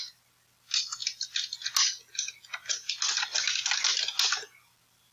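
Typing on a computer keyboard: one click, then a fast run of keystrokes lasting about four seconds, with a few sharper, louder clacks among them.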